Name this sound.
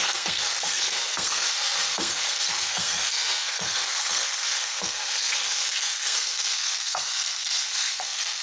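frying food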